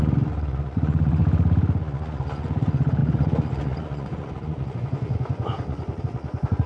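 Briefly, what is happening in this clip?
Motorcycle engine running as the bike is ridden slowly.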